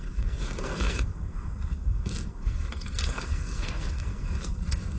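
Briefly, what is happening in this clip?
Scattered crunches and rustles of someone moving about on frost-covered dry leaf litter and handling a bike bag and gear, as short irregular clicks over a low steady rumble.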